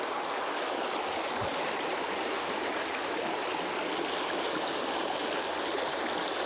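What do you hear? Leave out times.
Shallow river water rushing steadily over stones, a continuous even rush.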